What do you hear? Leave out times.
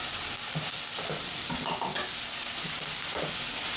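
Chopped onion and freshly added diced tomatoes sizzling in hot clarified butter in a metal pan, stirred with a silicone spatula that knocks and scrapes against the pan a few times.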